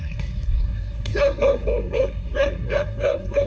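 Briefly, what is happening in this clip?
Mudhol hound puppy whimpering.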